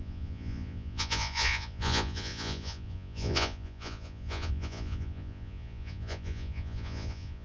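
Thin 22-gauge wrapping wire drawn through and around the wire frame of a cuff bracelet: faint scratchy rubbing of wire on wire in a few short bursts, the loudest about one and a half to three and a half seconds in.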